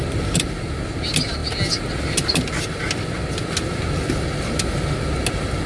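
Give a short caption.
Car running slowly over brick paving, heard from inside the cabin: a steady low tyre and road rumble with scattered sharp ticks and rattles.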